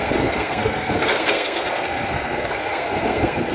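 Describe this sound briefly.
Jubatus IB1200 cotton baler running: a steady mechanical hum, with irregular low rumbling that sounds like wind on the microphone.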